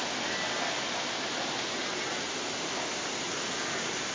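Fast floodwater rushing in a swollen river over its banks: a steady, even rushing noise.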